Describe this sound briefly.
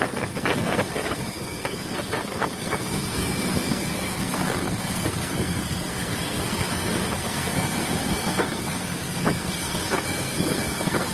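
Motorcycle riding at speed: heavy wind buffeting on the microphone over a steady engine drone and road noise.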